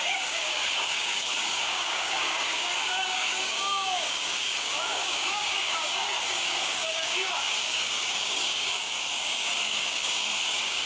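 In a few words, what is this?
pressure washer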